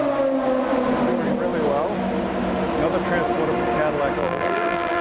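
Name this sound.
race car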